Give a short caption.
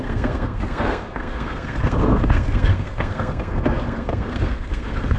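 Mountain bike riding fast down a dirt forest trail: tyres rolling over earth and leaf litter, with continual rattling and knocks from the bike over roots and bumps.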